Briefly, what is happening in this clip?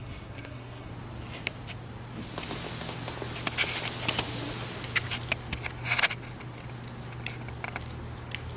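Siberian cat licking a rabbit's fur.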